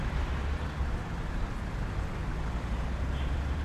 Praça do Marquês do Pombal - Lisbon Center on a Chilly Sunday Morning
Lisbon, Praça Marquês do Pombal, Sunday Morning, just before a military school parade.
Recorded on H6n Zoom with the XY mic capsule and the wind foam.
Lisbon, Portugal